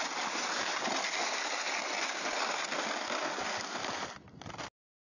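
Sled sliding over snow: a steady rough scraping hiss full of fine crackles that cuts off abruptly about five seconds in.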